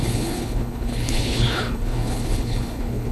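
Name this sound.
breathing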